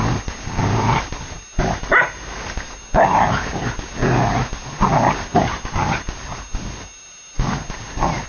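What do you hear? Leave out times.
Two English Springer Spaniels play-fighting, a string of short rough play-growls one after another.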